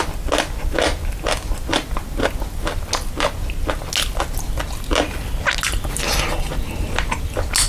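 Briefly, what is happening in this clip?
Close-up eating sounds of rice and chicken eaten by hand.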